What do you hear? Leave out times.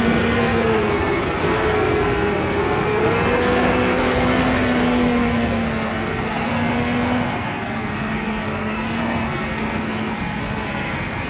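Claas Axion 930 tractor's six-cylinder diesel engine running steadily under load while pulling a reversible plough through maize stubble; its note dips and rises slightly now and then.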